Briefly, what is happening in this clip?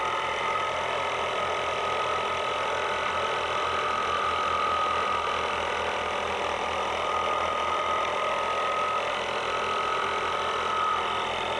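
A motor running steadily and loud, with a rapid low throb and a high whine.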